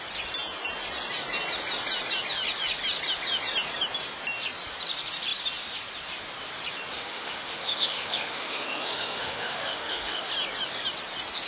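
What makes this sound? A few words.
wind chime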